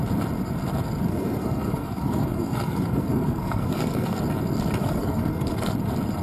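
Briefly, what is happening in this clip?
Steady low rumble of wind and road vibration on a handlebar-mounted GoPro Hero 2 riding on a moving bicycle, rising and falling a little.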